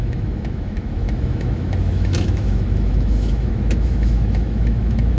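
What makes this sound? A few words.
car engine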